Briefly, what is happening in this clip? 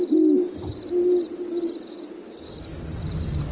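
Several owls hooting: short, rounded hoots, some overlapping, spaced irregularly.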